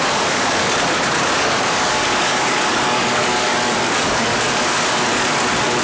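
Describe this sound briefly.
Several small motorcycle engines with racing exhausts being revved hard at once in a revving contest, so loud that the recording is overloaded into a constant, distorted blare.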